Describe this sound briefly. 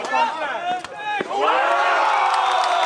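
Nohejbal players shouting to each other during a long rally, with sharp knocks of the ball being played.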